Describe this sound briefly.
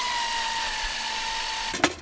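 Power drill running at a steady high speed.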